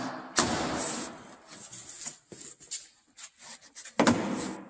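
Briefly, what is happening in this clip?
Plastic exterior trim on a car's rear, a taillight and a mud guard, being handled and pressed into place.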